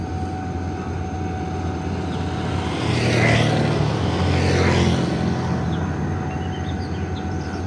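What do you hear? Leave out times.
GE GEK-class diesel-electric locomotive engine running at low revs with a steady drone as the train creeps slowly toward the station, birds chirping throughout.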